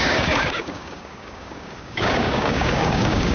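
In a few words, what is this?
horse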